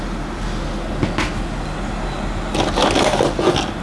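Hands handling and putting down items in a drawer of art supplies: a single click about one and a half seconds in, then a short run of clicks and rustles of packaging and small cases near the end.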